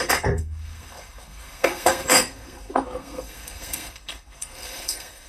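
Metal clinks and knocks as the ignition advance-retard lever and its cable are picked up and handled at the workbench. There are a few sharp clinks, the loudest about two seconds in, then lighter rustling.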